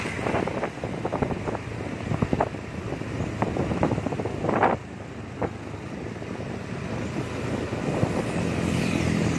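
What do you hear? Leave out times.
Wind buffeting the microphone of a camera riding along a road, over steady road and traffic noise.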